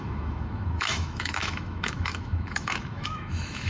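A string of sharp plastic clicks and taps, the loudest about a second in, from a Hot Wheels loop track's launcher and a toy car being handled at its base.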